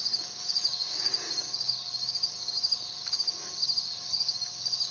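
Insects, likely crickets, chirping in a steady, rapidly pulsing chorus. Faint soft puffs come from a tobacco pipe being drawn on as it is lit.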